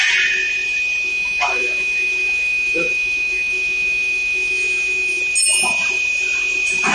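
A steady high whine with a fainter low hum under it, and a few soft clicks and knocks of metal parts being handled as a plotter's steel stand leg is fitted to its crossbar.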